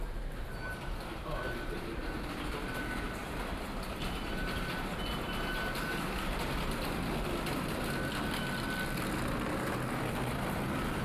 Xinzhuang Station, New Taipei City - In the subway station
Xinzhuang District, New Taipei City, Taiwan, 1 November, 20:24